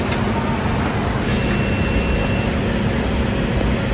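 Hot air rework gun blowing a steady rush of air onto the underside of a circuit board, heating the solder so the ESP32 module can be lifted off.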